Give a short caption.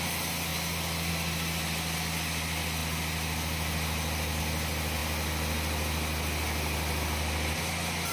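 Large band sawmill running, its blade sawing lengthwise through a big teak log: a loud, steady sawing hiss over the machine's low drone.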